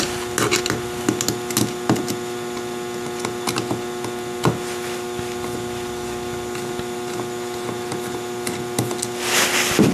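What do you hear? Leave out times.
Scattered small metallic clicks and ticks of a screwdriver turning out the diaphragm cover screws on a CV carburetor, coming at irregular intervals over a steady electrical hum.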